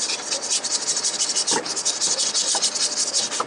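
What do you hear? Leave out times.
Paintbrush scrubbing paint onto a canvas in rapid short strokes, in three bouts with brief pauses between.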